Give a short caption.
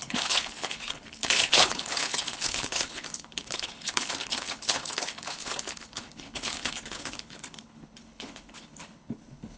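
Gloved hands handling a stack of baseball cards and their packaging.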